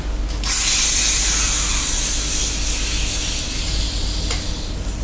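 Carbonation hissing out of a bottle of 7-Up as its cap is twisted open: the hiss starts suddenly about a second in and fades away over a few seconds, with a small click near the end.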